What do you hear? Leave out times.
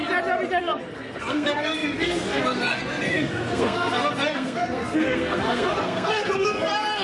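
A dense crowd of people talking and calling out at once, many overlapping voices with no single speaker standing out.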